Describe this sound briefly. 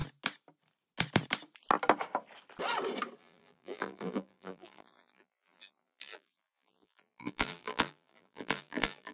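Metal hand tools clicking and clattering in short groups with abrupt gaps between them: a wrench working the nuts on the sill plate's anchor bolts, with tools being handled.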